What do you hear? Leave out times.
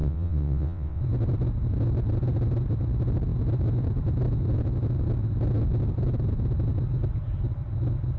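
Wind buffeting an outdoor camera microphone.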